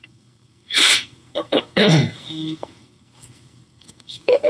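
A person sneezes about a second in: a sharp rush of breath followed by a short falling vocal sound. Near the end, the audio of a video starts playing through the computer.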